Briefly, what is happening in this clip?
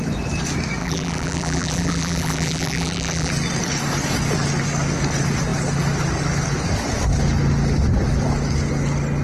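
Muffled handling noise from a covered phone microphone: rubbing and three sharp knocks.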